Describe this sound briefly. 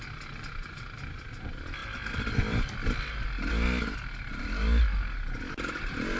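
GasGas enduro motorcycle engine revving up and down as the bike is ridden off-road, with clattering knocks from the bike over rough ground.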